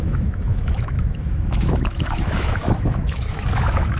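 Water splashing and lapping around a kayak being paddled, with swells of splashing hiss about two seconds in and again near the end. A steady low rumble of wind runs on the microphone.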